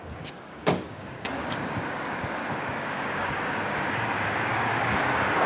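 A car approaching along the street, its noise growing steadily louder over the last few seconds. A single sharp click sounds about half a second in.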